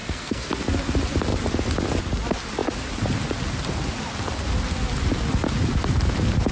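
Heavy rain falling steadily, with frequent sharp ticks of single drops striking close by, two or three a second.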